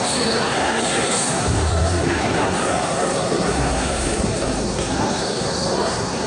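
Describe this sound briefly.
Table tennis balls clicking off paddles and tables, from several tables at once, over a steady babble of voices in a large echoing hall.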